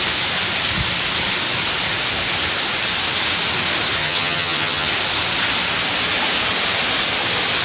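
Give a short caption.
Heavy rain falling steadily onto floodwater, a dense even hiss.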